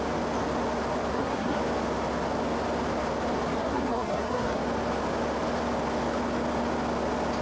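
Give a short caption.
Ex-JNR KiHa 30-series diesel railcar idling at a stand, heard inside the driver's cab: a steady engine drone with a low hum.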